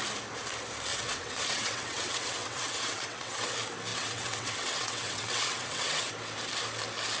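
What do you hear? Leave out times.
Hand-held sparkler burning: a faint fizzing hiss full of fine, rapid crackles.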